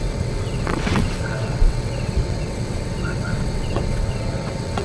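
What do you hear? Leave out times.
Metal spoon clinking and scraping in a stainless steel steamer pot on an electric multi-cooker, in scattered sharp taps.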